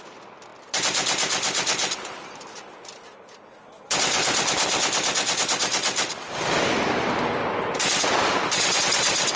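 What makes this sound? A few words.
machine gun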